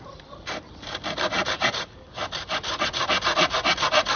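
Hand saw cutting across a thin wooden batten in quick, even back-and-forth strokes, with a short pause about two seconds in.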